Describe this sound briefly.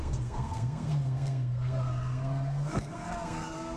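Peugeot 306 Group A rally car's four-cylinder engine heard from inside the cabin, revving up and dropping back repeatedly as the car is driven through the gears.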